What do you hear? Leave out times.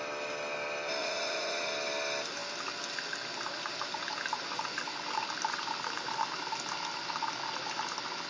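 Single-serve coffee maker brewing: the pump hums steadily while a stream of coffee pours and splashes into a ceramic mug.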